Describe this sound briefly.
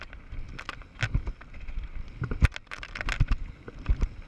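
Mountain bike descending a dirt trail at speed: a steady rush of wind on the microphone and tyre noise, broken by frequent irregular clattering knocks as the bike and its suspension rattle over bumps and roots.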